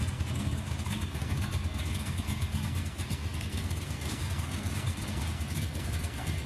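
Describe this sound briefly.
Engine of a custom Chevrolet Chevelle running steadily at low speed as the car rolls slowly, a deep, even engine note.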